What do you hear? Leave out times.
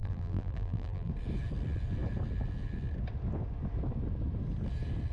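Steady wind rush and rumble on the microphone of a camera on a bicycle in motion.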